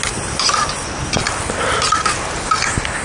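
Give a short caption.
A metal spoon or ladle clinking and scraping against a cooking pot as food is stirred: many short, sharp, irregular clicks.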